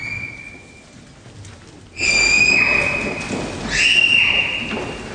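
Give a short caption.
High whistle-like tones. Quieter notes and an upward slide come first.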